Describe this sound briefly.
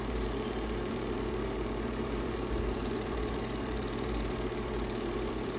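Super 8 film projector running steadily, its motor and shutter making an even mechanical whirr.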